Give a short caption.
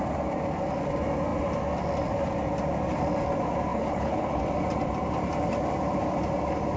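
Steady running noise of a pickup truck driving along a street: engine and road noise, with a skateboard rolling on the asphalt close behind it.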